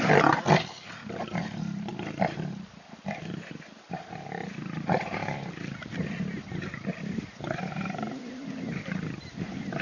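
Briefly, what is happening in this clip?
Lions growling and snarling at one another as they feed on a wildebeest carcass, a sign of squabbling over the kill.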